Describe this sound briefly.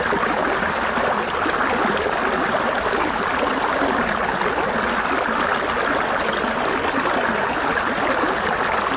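Shallow rocky creek running over stones, a steady rush and splash of water.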